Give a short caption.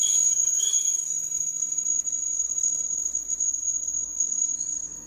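A JR Shikoku single-car diesel railcar approaches and runs into the station.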